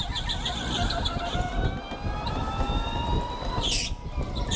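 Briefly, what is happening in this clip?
Electric go-kart's motor whine, climbing and falling in pitch again and again as the kart speeds up on the straights and slows into corners, over a constant rumble of wind and chassis vibration.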